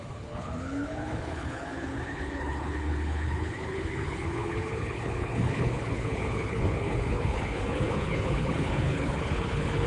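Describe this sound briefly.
Interior running sound of a Seibu 2000 series electric train with field-chopper control, in a motor car: the traction motors' whine climbs in pitch as the train pulls away.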